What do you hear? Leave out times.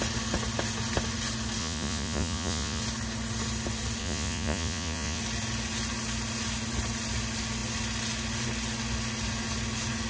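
Frying: sliced green onion and chikuwa sizzling in oil in a small pan, later with rice, stirred with a silicone spatula. A few sharp knocks sound over the sizzle.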